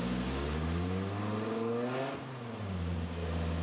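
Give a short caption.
Naturally aspirated VW 2.5-litre 07K inline five-cylinder in a swapped Porsche 944, running on a chassis dyno.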